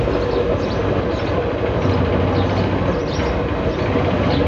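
Steady rumbling noise on a handheld phone microphone carried along a street at walking pace: wind and handling noise.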